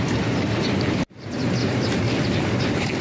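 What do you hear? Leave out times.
A steady hiss of outdoor background noise with scattered faint ticks.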